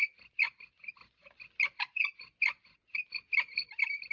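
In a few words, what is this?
bow drill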